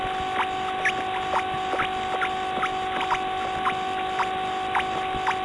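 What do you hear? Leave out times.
Steady electrical hum and whine from a nest-box camera's audio line.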